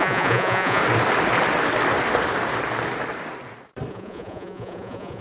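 Audience applauding, dying away about three seconds in, then an abrupt cut to quiet room noise.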